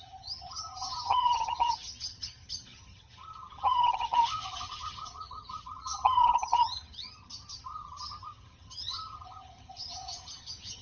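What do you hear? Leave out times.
Pulanggeni perkutut (zebra dove) cooing over and over.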